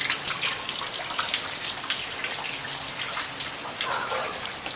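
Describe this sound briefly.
Rain falling outdoors, with many small irregular drop ticks and drips.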